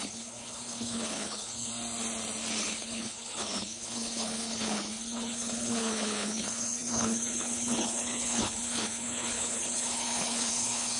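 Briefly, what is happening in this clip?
Wild Badger Power 40V brushed cordless string trimmer running at full speed with a steady high whine as its line cuts grass. The pitch sags and recovers several times as the line meets the grass.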